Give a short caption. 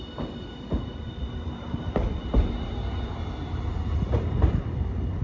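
Hiroden Green Mover LEX three-section low-floor tram passing close on street track: wheel rumble with sharp clacks over rail joints and a high thin wheel squeal.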